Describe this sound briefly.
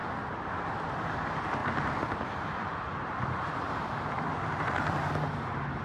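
Steady freeway traffic noise: the tyre and engine roar of many cars passing on the lanes below, rising and falling a little as vehicles go by.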